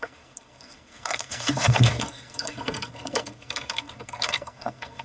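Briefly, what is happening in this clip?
Scattered small clicks, taps and rustles of hands working cables and a hot glue gun against the aluminium grow-light fittings.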